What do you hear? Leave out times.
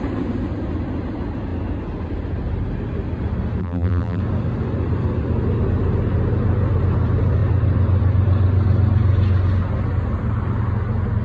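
Union Pacific freight train rolling past with a steady low rumble of its freight cars, mixed with cars driving by on the road in front.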